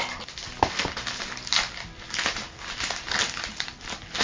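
White wrapping paper being crumpled and rustled in the hands while a package is unwrapped, with irregular crackles throughout.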